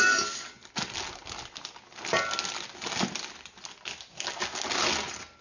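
Clear plastic bag crinkling and rustling in irregular bursts as a scooter exhaust pipe is pulled out of it.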